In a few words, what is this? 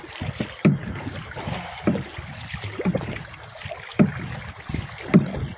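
boat hull water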